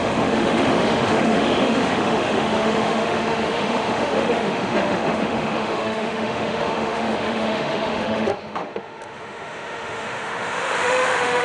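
Freight train of covered grain hopper cars rolling past, the wheels clattering over the rails. The noise drops away suddenly about eight and a half seconds in as the last car goes by. A car on the nearby highway then approaches, its sound swelling and dropping slightly in pitch near the end.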